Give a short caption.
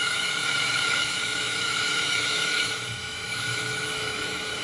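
WS-L1512 three-spindle CNC wood turning lathe running, its spindles and cutters turning three wooden balusters at once: a steady high machine whine over the hiss of wood being cut.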